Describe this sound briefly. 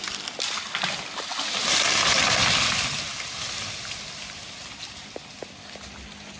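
A large dead pine tree falling.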